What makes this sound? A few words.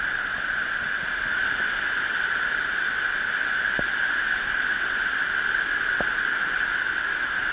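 river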